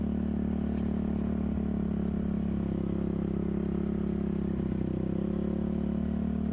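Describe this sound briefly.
Honda TRX450R sport quad's single-cylinder four-stroke engine under way.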